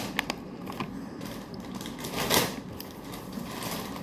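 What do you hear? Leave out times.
Scattered light clicks and taps of handling at a table.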